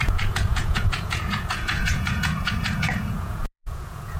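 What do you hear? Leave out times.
Wooden pestle pounding som tam in a clay mortar.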